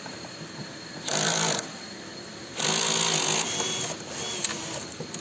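Cordless drill driving the screw that fixes a wheel to a reformer's aluminium frame. It runs in two short bursts about a second apart, the second a little longer, followed by a few light clicks near the end.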